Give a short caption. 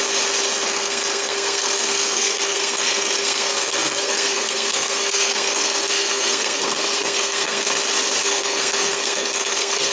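Stick (MMA) welding arc from an Evrolux IWM190 inverter welder, burning a basic-coated LB electrode overhead at low current: a steady crackling hiss with small pops, over a steady faint hum.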